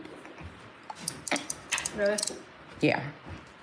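A hand-held metal tally counter (clicker) being pressed, giving several sharp clicks between about one and two and a half seconds in.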